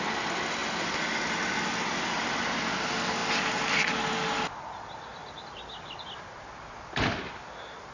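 A car running with a steady hum, which cuts off abruptly about four and a half seconds in. A single sharp bang follows about two seconds later, a car door slamming shut.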